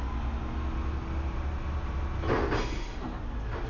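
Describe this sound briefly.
Front-load garbage truck's diesel engine running steadily, with short sharp hisses of air now and then.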